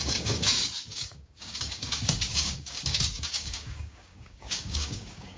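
A dachshund moving about on a laminate floor and in its bed: quick light clicks, patters and scratches.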